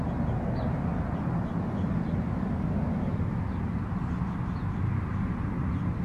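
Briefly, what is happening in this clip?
Steady low outdoor background noise, with faint short high chirps now and then.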